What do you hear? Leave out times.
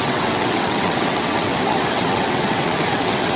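Steady rush of flowing river water, an even, unbroken sound.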